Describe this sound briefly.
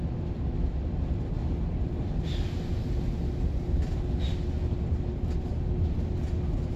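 Single-deck bus on the move, heard from inside the passenger saloon: a steady low engine and road rumble with a faint steady whine.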